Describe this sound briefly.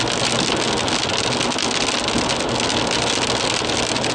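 Rain pattering on a car's windshield, a dense steady ticking of drops heard from inside the moving car, over the hiss of tyres on the wet road.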